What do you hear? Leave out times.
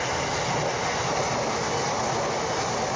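JR East E233-7000 series electric commuter train running past.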